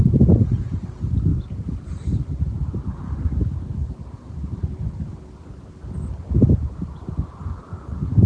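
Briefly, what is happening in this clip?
Wind buffeting the phone's microphone.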